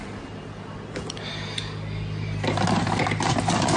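A knock, then a faint low hum. From about two-thirds of the way in comes rapid crinkling and rustling of a plastic cat-food packet being handled, growing louder.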